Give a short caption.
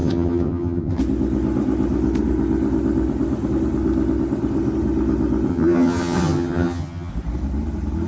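Ford GT40-style race car's V8 idling steadily while creeping along.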